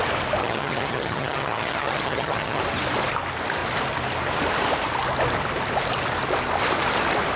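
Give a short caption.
Water of the strait washing and splashing in a steady rush, with a faint low drone underneath.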